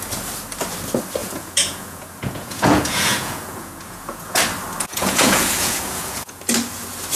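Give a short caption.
SGI Octane workstation being handled while its plastic outer shell comes off to bare the metal chassis: a series of separate clunks and knocks of plastic and sheet metal, with some scraping between them.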